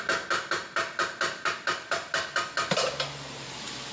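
Rapid, evenly spaced hammer taps on metal, about five a second, each with a short ring. The taps stop about three seconds in.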